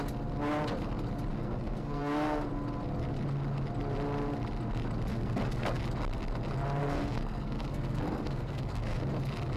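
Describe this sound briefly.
In-car sound of a Ford Fiesta ST150 rally car's 2.0-litre four-cylinder engine driven hard on a wet gravel stage.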